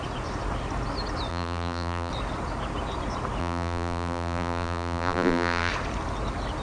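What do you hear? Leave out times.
Steady low wind rumble on the microphone over open-air pond-side ambience.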